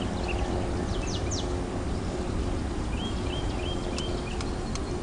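Outdoor river ambience: a steady low rumble of wind and water, with a small bird calling faintly, a couple of quick chirps and then four short repeated notes about three seconds in.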